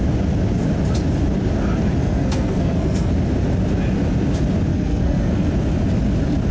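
Steady cabin noise inside an Airbus A320 airliner descending on approach: a loud, even rumble of engines and airflow, with a few faint clicks.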